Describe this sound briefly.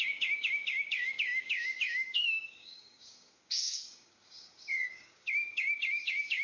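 A caged kapas tembak bulbul singing persistently.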